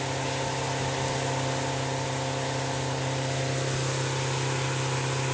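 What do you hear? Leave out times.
Motorboat engine running steadily under way: a constant low hum over rushing water and wind hiss.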